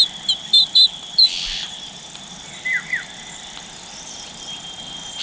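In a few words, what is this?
birds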